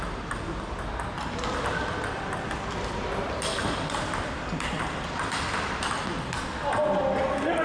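Table tennis rally: the ball clicking off paddles and table in a quick, irregular series of hits.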